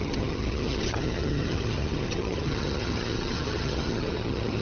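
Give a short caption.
Shallow river water running fast over rocks, a steady rushing, with a low rumble of wind on the microphone and a few light clicks.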